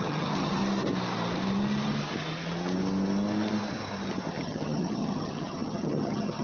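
A motor vehicle's engine running close by, a steady low hum whose pitch rises briefly about three seconds in, with a few faint knocks.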